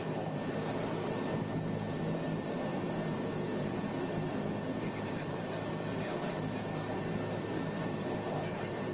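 Bombardier Dash 8-100 turboprop engine and propeller idling on the ground, heard from inside the cabin beside the propeller: a steady drone with a thin high whine over it.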